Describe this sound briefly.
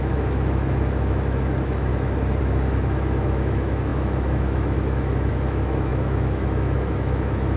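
Lanson Style 3 exhaust fan running steadily, hissing over a low hum. Its bearings are worn and due for replacement.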